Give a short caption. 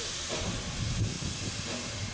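Steam locomotive with a steady hiss of escaping steam.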